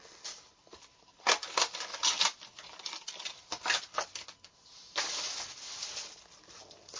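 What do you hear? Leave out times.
Packaging of a 2022 Bowman Inception baseball card box being torn open and crinkled by hand, with cards being handled: irregular ripping, rustling and sharp clicks.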